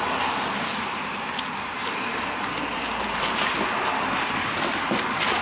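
Steady background noise, with a couple of short, sharp knocks near the end.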